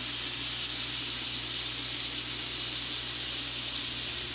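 Shrimp sizzling in a hot stainless steel pan, a steady frying hiss.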